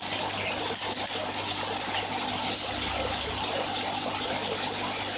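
Water bubbling and trickling steadily in a fish tub, with air welling up through the surface, broken by a few short sharp sounds around a second in.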